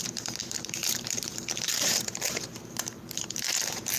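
Foil Pokémon trading card booster pack crinkling and tearing as it is opened, with the cards sliding out; louder rustling comes about two seconds in and again near the end.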